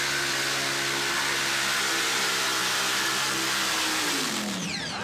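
Modified tractor-pulling tractor's engine running at a steady high note, its pitch falling away sharply near the end as the tractor passes.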